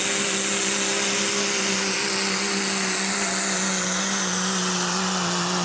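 Turbocharged diesel pickup engine at full throttle, pulling a weight-transfer sled, with a high turbo whistle over the engine note. The pitch holds steady, then sinks slowly near the end as the sled's load drags the engine down.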